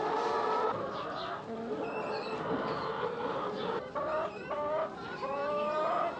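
A flock of brown laying hens clucking in a barn, many calls overlapping, several of them drawn out.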